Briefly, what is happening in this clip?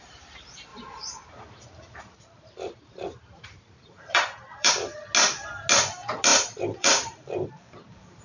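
Short, sharp animal cries.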